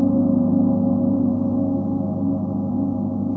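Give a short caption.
Large planetary gongs (a Sun, Full Moon and Earth set) played continuously with soft strokes, a sustained wash of many overlapping ringing tones.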